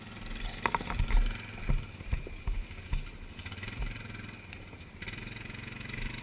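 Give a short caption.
ATV engine running at low revs while the quad is eased down over rocks.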